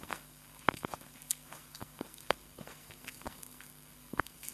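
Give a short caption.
Close-miked eating sounds of a mouthful of rice and fish curry eaten by hand: steady chewing with many sharp, irregular wet clicks and smacks, and the fingers working the rice on the plate between bites.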